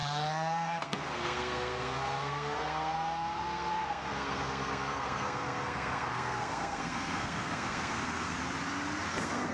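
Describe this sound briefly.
Exotic sports cars accelerating hard away one after another: a Lamborghini Gallardo's V10 rising in pitch with quick upshifts.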